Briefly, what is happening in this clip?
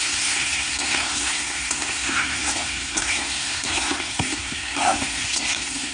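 Mutton and potato pieces sizzling as they are dry-fried in spices (kosha) in a steel wok, stirred with a metal spatula that scrapes and clicks against the pan now and then.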